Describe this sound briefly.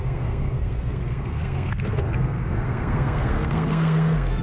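Steady wind and road rumble on a handlebar-mounted action camera while riding a road bicycle.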